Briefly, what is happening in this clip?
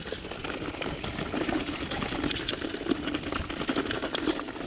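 Mountain bike descending rocky, leaf-strewn singletrack: tyres rolling over rocks and dry leaves and the bike rattling with many sharp clicks, mixed with wind noise on a chest-mounted GoPro's microphones.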